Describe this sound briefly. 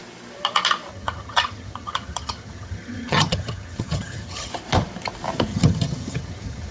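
Tech Deck plastic ramp sections and connector pieces being handled and pushed together on a table: irregular clicks and knocks of hard plastic, with a few louder taps.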